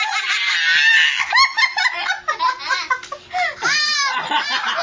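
Several people laughing hard together, with a high-pitched shriek of laughter about four seconds in.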